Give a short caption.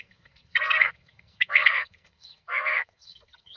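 Quail (batair) calling.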